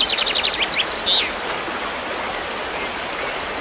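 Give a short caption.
River water running over stones, with birds singing.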